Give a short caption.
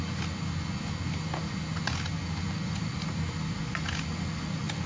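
A knife slicing a raw eggplant into rounds by hand.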